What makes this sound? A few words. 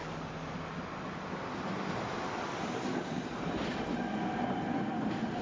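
train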